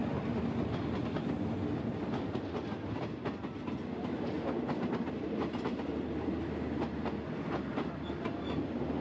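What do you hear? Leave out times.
Passenger coaches of a locomotive-hauled train rolling past close by. There is a steady rumble and a continuous run of sharp wheel clicks as the wheels cross rail joints.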